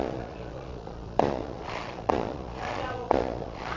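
Four sharp explosive bangs, roughly a second apart, each trailing off in an echo.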